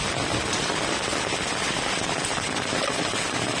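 Rain falling steadily, drops pattering on wet surfaces in a dense run of small ticks.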